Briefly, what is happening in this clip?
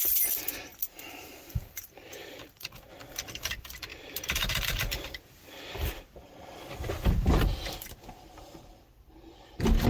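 Key ring jangling at the ignition of a 1978 Chevrolet C10 as the key is worked.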